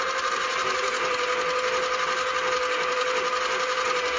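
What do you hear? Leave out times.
Benchtop metal lathe running steadily while turning a metal part, its motor and drive giving a steady whine with two held tones.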